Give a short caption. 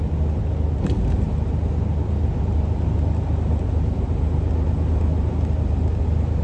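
Steady low drone of a semi truck's diesel engine and tyre noise heard from inside the cab while cruising at freeway speed.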